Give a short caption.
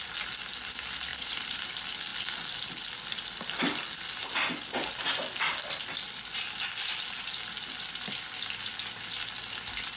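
Breaded chicken pieces deep-frying in hot oil in a stainless steel pot.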